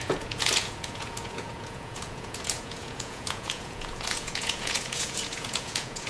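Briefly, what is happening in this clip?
Thin plastic wrapping crinkling and rustling in short, faint crackles as hands peel it off a foam RC airplane tail piece.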